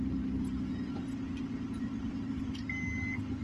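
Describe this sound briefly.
A car's engine running with a low steady hum while it pulls into a parking space.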